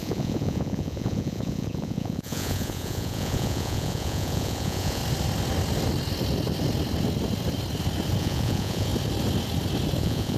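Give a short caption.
Wind rushing over the microphone and the low rumble of a moving vehicle on the road.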